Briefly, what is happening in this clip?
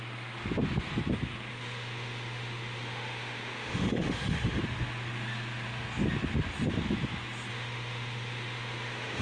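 1960s GE oscillating desk fan running.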